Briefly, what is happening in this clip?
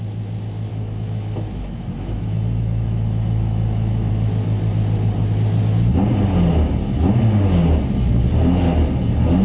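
Renault Clio Ragnotti Group A rally car's four-cylinder engine, heard from inside the cabin. It runs at a steady raised idle.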